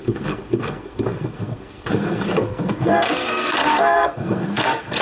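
Sewing machine stitching through several layers of cotton poplin, its needle clattering with a motor whine.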